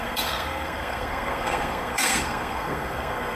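A metal spoon and a small plate knocking lightly against a stainless steel mixing bowl as sugar is spooned in: a few faint clicks, then one sharp clink with a short ring about two seconds in.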